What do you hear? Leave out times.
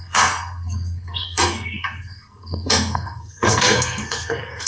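A string of irregular knocks and clicks from the wooden window frame and window bars being handled, with a faint low hum underneath.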